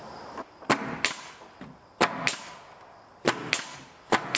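Pneumatic nail gun firing nails up into wooden soffit boards, about eight sharp shots in quick pairs.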